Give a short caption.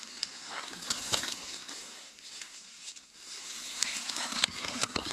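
A person pushing through wet brush at the water's edge: branches rustling and crackling, with scattered snaps and some sloshing of water.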